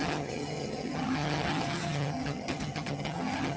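BMW sports car engine revving hard repeatedly from standstill, exhaust blasting at someone sitting behind it, the pitch rising and falling with each blip. Sharp exhaust crackles from about two seconds in.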